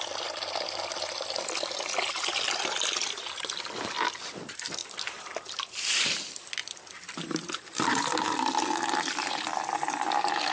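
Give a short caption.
A stream of water from a garden hose pouring into a plastic bucket, filling it steadily.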